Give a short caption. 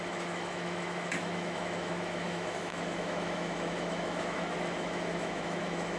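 Sharp R-250 microwave oven running a heating cycle on a cup of water: a steady hum from its transformer and fan.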